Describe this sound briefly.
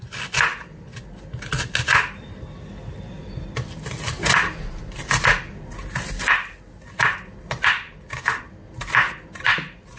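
Chef's knife dicing an onion on a wooden cutting board.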